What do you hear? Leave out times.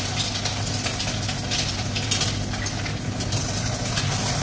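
Hot oil sizzling in a kadai on a gas burner.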